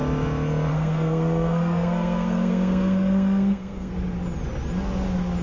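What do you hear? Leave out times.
Peugeot 205 GTi rally car's engine heard from inside the cabin, pulling hard with its pitch climbing steadily.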